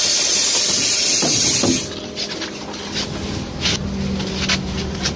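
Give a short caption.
Trolleybus pneumatic door gear venting compressed air.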